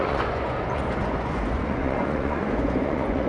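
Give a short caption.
Steady running noise inside a VIA Rail LRC passenger coach travelling at speed, with faint irregular ticks over the wheel-and-rail noise.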